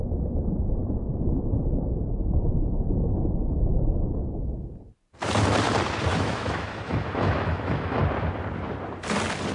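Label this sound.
thunderstorm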